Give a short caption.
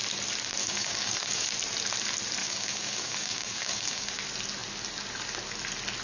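Fish frying with sambal chili in a pan: a steady sizzling hiss.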